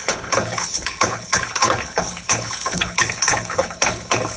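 Cashews and raisins frying in hot oil in a stainless steel pot: irregular crackling and popping, several pops a second, with a wooden spoon stirring them against the pot.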